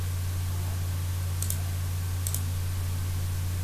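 Two computer mouse clicks a little under a second apart, over a steady low hum.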